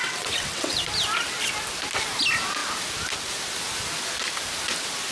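Birds chirping, short rising and falling calls, over steady wind noise, with a few sharp clicks.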